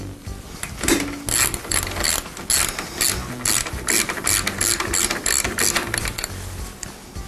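The coil spring on a Jet drill press, the spring that returns the quill, being wound tighter by hand. It gives a steady run of sharp ratchet-like clicks, about three a second, starting about half a second in and thinning out near the end.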